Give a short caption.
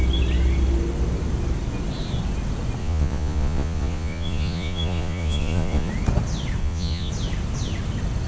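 Songbirds singing.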